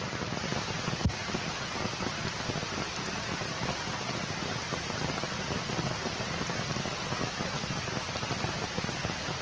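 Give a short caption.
Steady rain falling on forest foliage, an even hiss with a few louder single taps of drops.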